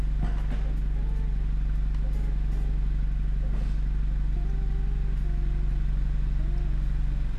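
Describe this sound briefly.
Turbocharged four-cylinder engine of a 2016 MINI John Cooper Works, fitted with a REMUS exhaust, idling steadily.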